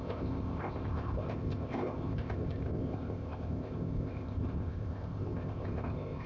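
ATV engines running with a steady low rumble, with one sharp click or knock about two seconds in.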